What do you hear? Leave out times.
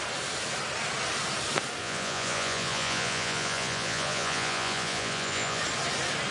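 Steady, even noise of a crowded arena during a robot match, rising slightly.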